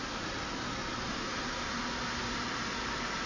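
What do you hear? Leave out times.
Steady, dense city street noise: a continuous hum of traffic and machinery with no distinct events.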